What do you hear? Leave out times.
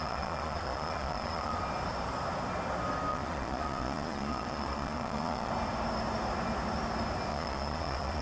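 Steady outdoor background noise, an even low rumble and hiss with a faint steady high tone, and no distinct bird calls.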